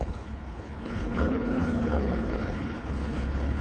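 Porsche Cayman GT4's flat-six engine running through its modified exhaust as the car drives slowly across the lot. It grows louder about a second in and then holds a steady note.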